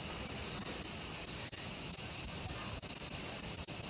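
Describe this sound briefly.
A dense chorus of cicadas.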